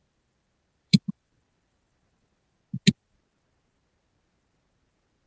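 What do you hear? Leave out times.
Computer mouse clicking.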